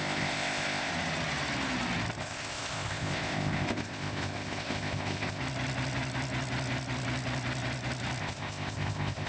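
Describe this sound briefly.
Rolls-Royce Griffon 37-litre, 60-degree V12 liquid-cooled aero engine running with its propeller turning. Its speed rises and falls several times.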